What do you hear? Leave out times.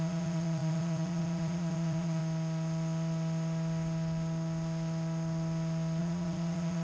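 Motor and propeller of a small aircraft running at a steady pitch, a constant hum with overtones.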